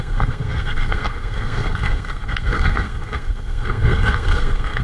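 Skis swishing and scraping through chopped-up soft snow in uneven pulses, with wind rumbling on the camera microphone. A sharp click comes about two and a half seconds in.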